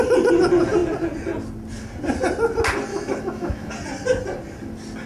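People laughing in fits. It is loudest right at the start and picks up again about two and a half seconds in.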